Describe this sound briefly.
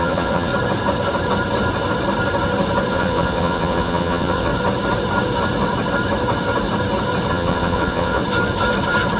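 American Pacemaker engine lathe running while a carbide insert takes a light facing cut across a cast iron part: a steady machine hum with a hiss of cutting and a few held tones. This is a 10-thousandths clean-up pass to remove remaining low spots in the surface.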